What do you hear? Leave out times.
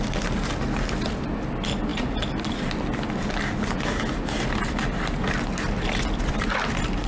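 Hands handling small objects and packaging at a desk: scattered clicks, taps and scrapes.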